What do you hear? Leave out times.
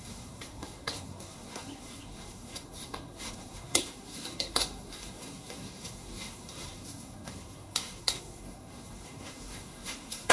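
Ground pork sizzling in a wok as a spatula stirs and scrapes it, with a few sharp clacks of the spatula against the wok.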